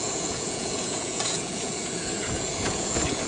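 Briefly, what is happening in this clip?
Roasting tin of beef and part-boiled potatoes sizzling in hot fat as it sits at the open homemade camping oven, a steady hiss with a few light ticks and clinks.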